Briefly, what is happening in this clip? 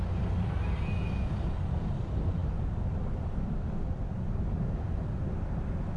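Steady low rumble of a car driving along a paved street: engine and tyre noise, with wind on the microphone.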